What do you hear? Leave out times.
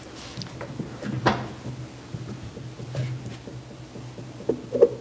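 Room tone.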